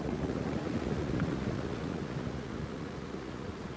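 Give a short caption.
Ocean surf.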